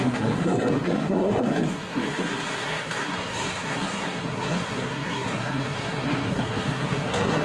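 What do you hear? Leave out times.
Empty covered grain hopper cars rolling past on the rails, their wheels running over the track in a continuous clatter that builds slowly louder, with a few brief louder surges.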